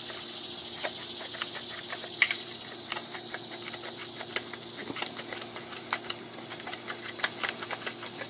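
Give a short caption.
Irregular sharp clicks and snaps of a hand cutting tool biting into and cutting around the ends of empty aluminium soda cans.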